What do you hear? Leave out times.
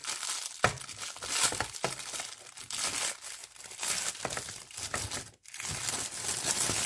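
Thin clear plastic bag crinkling as it is pulled open, emptied and crumpled in the hands.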